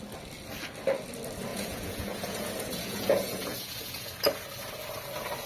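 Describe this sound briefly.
Metal tray and lidded pot clattering as they are set down on a tiled floor.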